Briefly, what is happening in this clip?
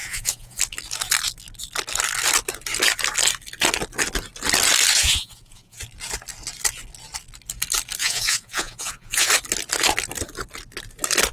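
Foil trading card pack wrappers being torn open and crinkled, with cards snapping and sliding as they are flipped through by hand.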